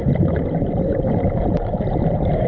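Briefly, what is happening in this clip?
Underwater sound of a scuba dive through a camera housing: a steady muffled rumble and hum.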